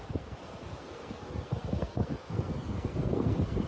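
Wind buffeting the microphone in uneven gusts, a low rumbling that swells about two seconds in and again near the end.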